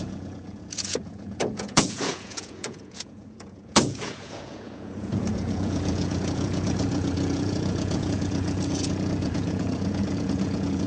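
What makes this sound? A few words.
boat motor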